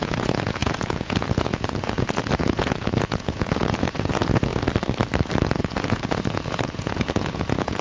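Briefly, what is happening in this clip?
Heavy rain pattering steadily, a dense crackle of close drop impacts.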